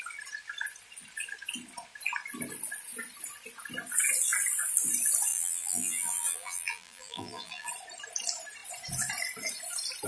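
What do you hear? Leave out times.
Chicken pieces and potatoes simmering in a pan of liquid: a busy patter of bubbling and light sizzling.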